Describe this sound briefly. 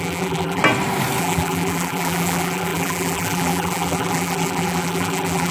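Butter sizzling softly as it melts in a saucepan on an electric stove, over a steady background hum.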